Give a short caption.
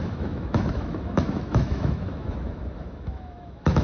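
Aerial firework shells bursting overhead in a steady barrage.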